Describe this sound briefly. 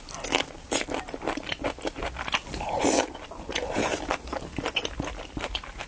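Close-miked eating sounds: chewing and wet mouth sounds of someone eating rice with chopsticks, with frequent short clicks of chopsticks against a porcelain bowl.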